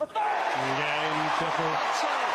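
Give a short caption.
Two tennis rallies on a hard court: a run of sharp racket strikes on the ball, each rally ending in a burst of crowd cheering and applause with shouts.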